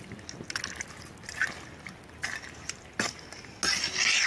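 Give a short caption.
Water poured from a steel tumbler into a steel pan of curry.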